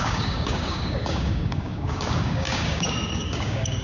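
Badminton rally: several sharp racket strikes on the shuttlecock, with short high squeaks of court shoes on the wooden floor near the end.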